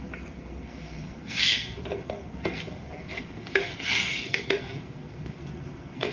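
Stainless-steel kitchenware being handled: a deep-fryer basket and mesh strainer knocking, clinking and scraping several times, with two short bursts of hiss, over a low steady hum.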